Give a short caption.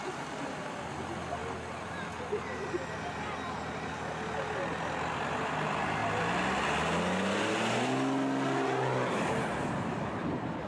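A car engine accelerating and driving past.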